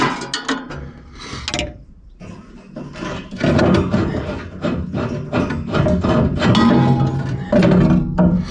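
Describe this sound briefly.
Hand ratchet clicking in repeated quick bursts with short pauses between, along with metal clinks, as bolts are loosened on a bulldozer engine.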